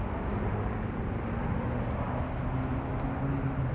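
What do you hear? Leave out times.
Road traffic: vehicle engines running with a low, steady hum and road noise, growing slightly louder.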